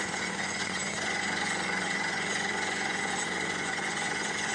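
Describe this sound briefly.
Borewell drilling rig drilling into rock: a loud, steady hammering rattle from the drill.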